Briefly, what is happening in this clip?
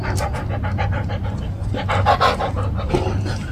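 A husky panting quickly and steadily at close range.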